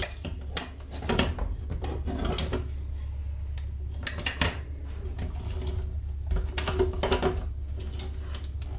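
Hard plastic parts of a 1/16-scale model compactor being handled and fitted together, giving irregular clicks, taps and light rattles.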